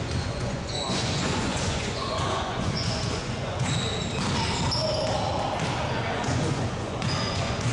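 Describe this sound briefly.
A basketball bouncing on a hardwood court during play, with sneakers squeaking on the floor. The sound echoes through a large indoor sports hall.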